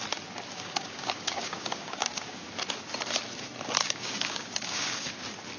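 Footsteps crunching on dry, leaf-covered ground, in irregular short clicks and scuffs as a person walks carrying a heavy roofing sheet.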